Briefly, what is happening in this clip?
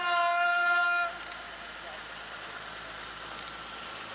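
Narrow-gauge diesel locomotive sounding its horn.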